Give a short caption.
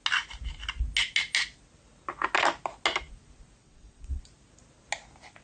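Small hard-plastic toy kitchen pieces being handled: scattered clicks, taps and scraping rubs of plastic on plastic, with a few soft low thumps.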